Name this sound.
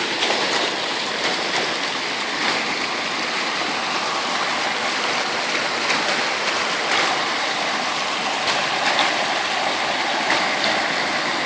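fountain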